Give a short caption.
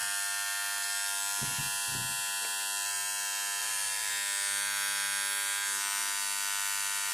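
Hand-held power scribe buzzing steadily as its needle tip chips rock matrix away from a trilobite fossil.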